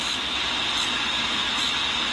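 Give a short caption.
Cincinnati tool and cutter grinder running, its cup wheel grinding the tip of a carbide drill held in the fixture: a steady hiss with a strong high-pitched edge, at the last light passes as the cut nears its zero.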